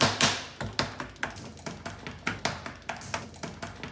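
Knife chopping carrots on a plastic cutting board: a quick run of sharp knocks, about three a second, as the blade cuts through and strikes the board.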